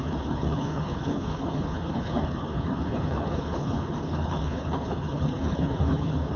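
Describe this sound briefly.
Heavy diesel machinery running: a wheel loader's engine working beside a tipper truck, a low, even rumble with no distinct knocks.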